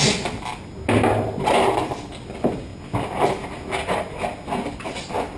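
Latex twisting balloons being handled and twisted by hand: scattered rubbery rubbing and rustling, with a sharp click about a second in.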